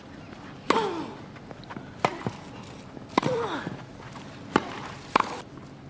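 Tennis rally on a grass court: rackets strike the ball six times, each a sharp pop. Short breathy grunts from a player follow some of the strokes.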